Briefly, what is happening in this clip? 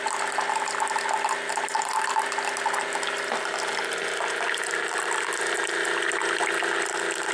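Keurig K-Select coffee maker mid-brew: a thin stream of coffee pouring and splashing steadily into a mug, over the steady hum of the machine's pump.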